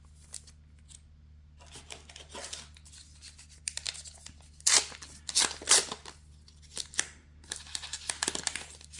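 Trading-card booster pack's foil wrapper being torn open by hand, in several short bursts of ripping and crinkling about one and a half, four and a half and seven and a half seconds in. A steady low hum runs underneath.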